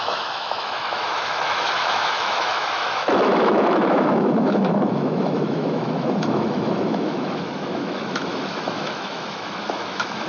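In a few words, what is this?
thunderstorm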